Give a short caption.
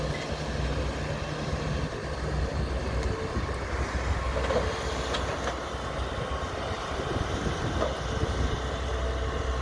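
Hitachi tracked excavator's diesel engine running steadily while it digs and swings loads of wet mud.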